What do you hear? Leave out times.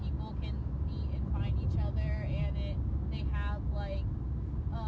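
A man talking over a steady low rumble.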